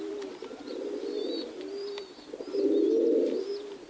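Domestic pigeons cooing faintly in several low, wavering phrases, the loudest about three seconds in, with faint high chirps of small birds over them.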